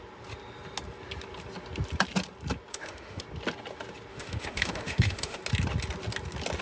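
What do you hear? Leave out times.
Sheet-metal inverter/charger case and its heavy wiring being handled: irregular clanks, knocks and scraping, with rustling and clicking of wires being pulled.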